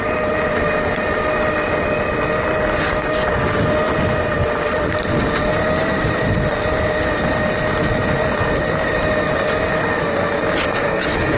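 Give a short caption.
Segway electric drive motors whining steadily while riding, with a rough rolling noise underneath and a few light knocks.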